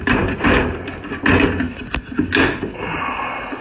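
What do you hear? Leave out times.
RV furnace combustion fan wheel being twisted and pulled by hand on its motor shaft: irregular clicks, knocks and scraping.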